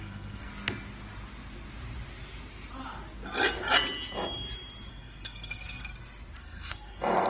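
A few light metallic clicks and clinks from a brushed-chrome Zippo 1935 Replica lighter case being turned over in the fingers. There is a sharp click about half a second in, a louder pair of clinks about three and a half seconds in with a brief ring after them, and a short rustle near the end.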